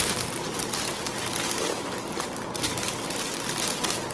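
Crinkling and rustling of a printed plastic Easter-egg bag as it is gathered and pleated closed by hand.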